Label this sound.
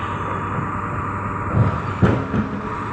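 crane truck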